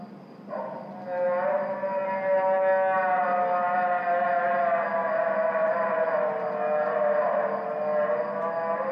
Marina Göcek, Turkey - 912 Muezzin call to prayer (evening)
Recording of a morning prayer call made from a boat.
AB stereo recording (17cm) made with Sennheiser MKH 8020 on Sound Devices MixPre-6 II.
Ege Bölgesi, Türkiye, 18 September 2022, ~05:00